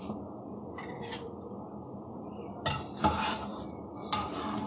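A metal spoon stirring thick rajma curry in a pressure cooker, clinking sharply against the pot a few times, loudest about three seconds in.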